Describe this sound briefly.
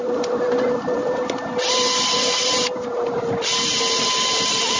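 Small electric polishing tool running with a steady hum.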